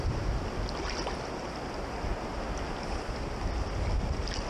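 Steady rush of stream water with low wind rumble on the microphone. A few small splashes come about a second in and again near the end, from a hooked trout thrashing at the surface as it is drawn in by hand.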